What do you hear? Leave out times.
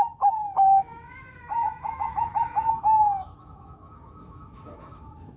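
Zebra dove (perkutut) singing.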